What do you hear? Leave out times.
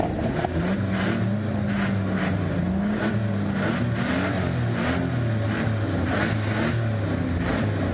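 Volvo estate banger's engine heard from inside the stripped-out cabin, revving up and down again and again.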